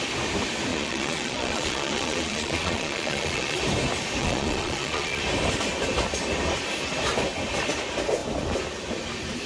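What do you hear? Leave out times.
Express passenger train running at speed, a steady rumble with wheels clattering over the rail joints in irregular clusters.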